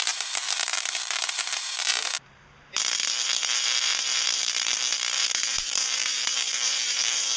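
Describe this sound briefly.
Spark-gap Tesla coil firing: electric discharges from its toroid crackling and buzzing in a steady, harsh rasp.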